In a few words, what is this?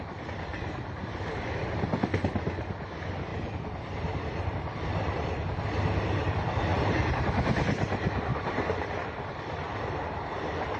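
train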